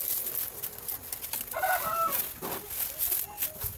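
Leaves of a potted peace lily rustling and crackling as hands work through them, with a chicken clucking once about two seconds in.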